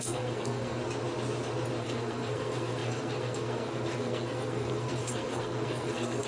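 Grooming scissors snipping through a dog's fur, a few short sharp snips with light rustling of the coat, over a steady low hum.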